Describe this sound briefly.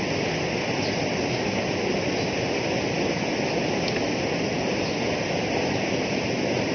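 Steady outdoor rushing noise with an even high hiss over it and no distinct events.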